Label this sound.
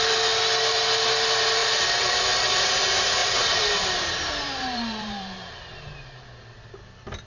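electric motor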